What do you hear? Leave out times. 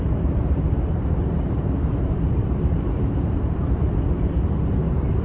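Steady low mechanical rumble with a faint hum running through it.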